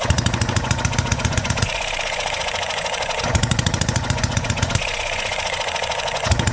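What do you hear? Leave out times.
Enjomor 6cc single-cylinder hit-and-miss model engine running: short runs of rapid firing alternate with stretches of coasting, over and over. The governor is not latching the engine out into true hit-and-miss, and the mixture is still being tuned.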